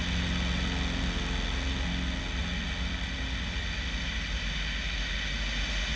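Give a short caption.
Bellanca Decathlon 8KCAB's 150 hp Lycoming engine and constant-speed propeller running steadily at high power through the takeoff roll and climb-out, with wind rushing over the outside microphone.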